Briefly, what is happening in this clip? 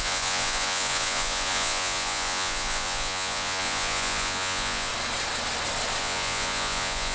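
A vehicle engine running steadily under a loud even hiss, with a low hum.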